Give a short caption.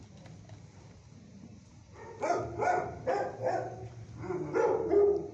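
Dogs barking in several bursts.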